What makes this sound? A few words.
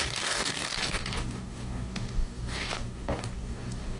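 card pack wrapper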